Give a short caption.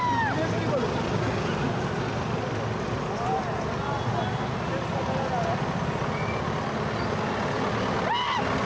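Steady rumble of a truck and road traffic.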